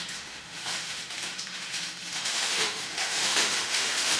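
Gift wrapping crinkling and rustling as a package is opened by hand, louder in the second half.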